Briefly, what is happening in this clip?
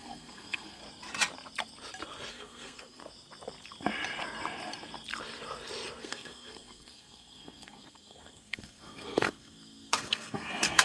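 Close-up chewing and mouth sounds of a man eating tom yum with stewed buffalo skin, with a few sharp clicks of a spoon against the ceramic bowl. Faint insects chirr steadily behind.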